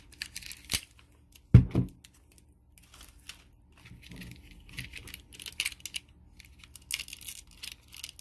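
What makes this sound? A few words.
plastic wrap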